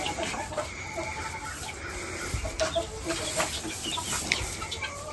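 Chickens clucking quietly in short, scattered notes, with a brief louder noise near the end.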